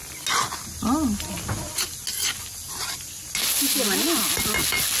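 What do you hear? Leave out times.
Perforated metal spoon stirring and scraping a rice-and-chicken mixture in a wide metal wok.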